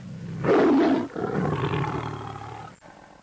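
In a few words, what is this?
roar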